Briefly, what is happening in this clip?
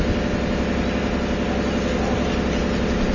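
A steady mechanical drone, like an engine or motor running at idle, holding several level pitches without change. A few faint clicks and knocks sound over it.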